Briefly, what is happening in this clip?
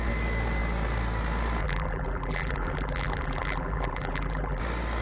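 IMT 587 tractor's diesel engine running steadily under load as it pulls a two-furrow plough through the soil, with a steady whine in the mix.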